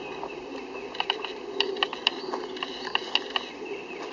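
About a dozen irregular sharp clicks and ticks over a faint steady background, from shrub twigs and leaves brushing against the handheld camcorder as it is pushed through the bushes.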